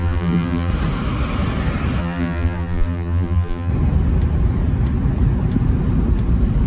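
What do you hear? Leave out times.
Steady road and engine rumble heard inside a moving car's cabin.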